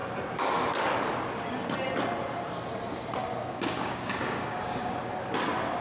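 Tennis ball being hit back and forth with rackets and bouncing on an indoor court: a series of sharp pops, the loudest pair about half a second in, then single hits every second or two.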